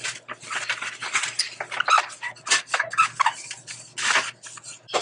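A cloth wet with isopropyl alcohol scrubbing the painted metal reflector of an old fluorescent light fixture: irregular rubbing strokes with a few short squeaks.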